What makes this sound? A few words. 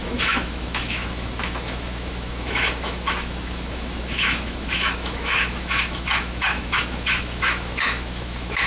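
wrench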